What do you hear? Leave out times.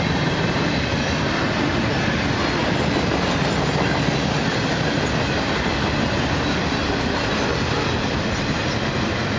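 Freight cars of a long mixed freight train rolling past: a steady rumble of steel wheels on rail, with clickety-clack as the wheels cross the rail joints.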